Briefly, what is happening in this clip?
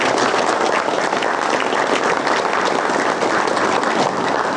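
Audience applauding.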